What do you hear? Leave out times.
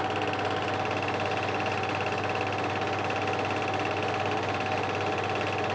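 Movie projector running: a steady mechanical whirr and rattle with a constant whine, unchanged through the whole stretch.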